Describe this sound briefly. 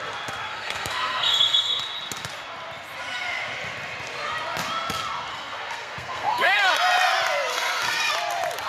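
Indoor volleyball rally: players and spectators shouting and calling over one another, with the ball's sharp hits and bounces on the court.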